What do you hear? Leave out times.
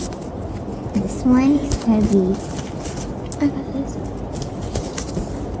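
Soft, indistinct voices with light, scattered rustling and crinkling of wrapping paper as small paper-wrapped packages are handled.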